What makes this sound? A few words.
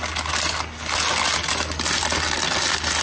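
plastic bag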